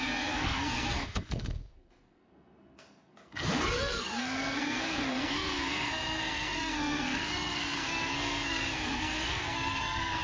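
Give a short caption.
Small Geprc FPV drone's motors and propellers whining, the pitch wavering up and down with the throttle.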